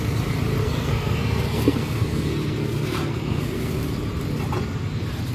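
Street traffic: a steady low rumble of motor vehicle engines running close by, with a few light clicks, the sharpest about one and a half seconds in.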